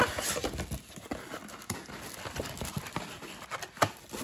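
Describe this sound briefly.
A cardboard Panini Chronicles Draft Picks blaster box being torn open by hand, and the plastic-wrapped card packs inside crinkling as they are pulled out: irregular crackling and tearing.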